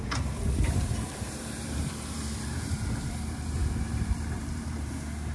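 Tractor engine running steadily as it pulls a disc spreader broadcasting lime, with a brief knock about half a second in.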